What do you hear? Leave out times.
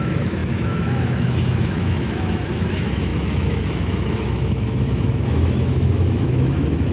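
Backhoe loader's diesel engine running steadily as the machine backs away down the street.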